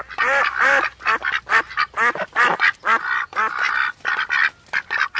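Greylag goose honking in a rapid series of short, loud calls, several a second, stopping abruptly near the end.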